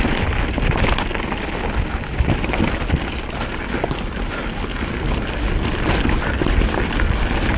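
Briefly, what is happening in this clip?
Specialized Turbo Levo e-mountain bike rolling down a rocky, leaf-strewn trail: tyres crunching over stones and dry leaves, with frequent clatters and knocks from the bike over the bumps.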